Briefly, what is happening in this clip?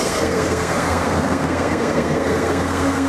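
Irish Rail 29000 class diesel multiple unit passing along the platform, its engine and wheels on the rails.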